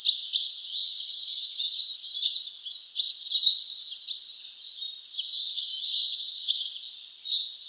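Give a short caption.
Many small birds chirping and twittering without a break.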